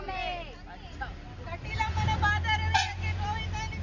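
Bus engine rumbling inside the passenger cabin, growing louder about halfway through, under a group of women's voices cheering and chattering.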